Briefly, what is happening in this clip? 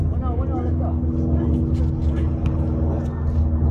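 Distant voices of players calling out over a steady low hum, with a few sharp taps scattered through.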